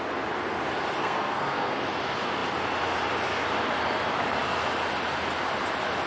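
Airbus A340-300's four CFM56 turbofans at takeoff thrust as the jet lifts off, a steady distant roar.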